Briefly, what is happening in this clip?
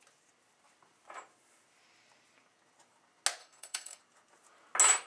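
Handling and opening the cardboard folder that holds a replacement compression-driver diaphragm on a wooden workbench.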